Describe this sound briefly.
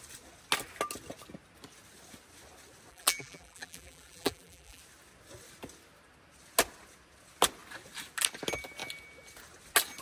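Hatchet splitting firewood into kindling on a wooden chopping block.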